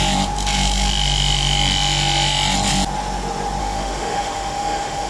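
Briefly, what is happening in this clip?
Bench grinder running, its motor giving a steady hum and whine while a steel rod is polished on the spinning buffing wheel.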